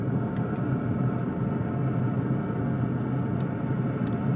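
Pellet grill's fan running with a steady whir and hum, with a few light clicks of a metal spoon against a small glass bowl as sauce is spooned out.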